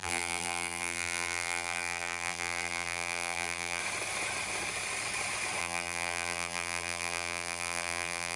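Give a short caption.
Small electric burr coffee grinder grinding coffee beans. It starts suddenly and runs steadily.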